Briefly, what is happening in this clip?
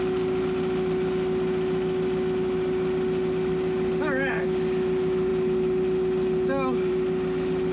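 Engine of a snow-covered tracked compact loader with a snowblower attachment running steadily.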